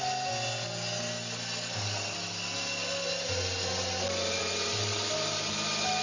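Small benchtop table saw running steadily, its blade cutting through plywood pushed across it on a sled.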